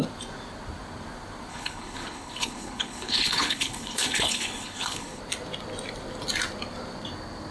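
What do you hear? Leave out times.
A dachshund puppy mouthing and biting at a soft silicone keyboard cover, with light crinkling, scattered small clicks and chewing sounds.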